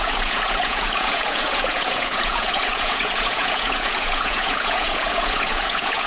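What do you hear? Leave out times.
Steady rain falling: an even hiss of rain, dotted with the small ticks of single drops.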